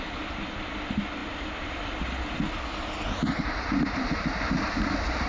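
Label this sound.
steam locomotive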